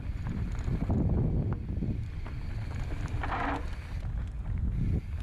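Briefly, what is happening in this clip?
Wind buffeting a helmet-mounted camera's microphone as a mountain bike rolls fast down a dirt singletrack, with tyre noise and scattered clicks and rattles from the bike.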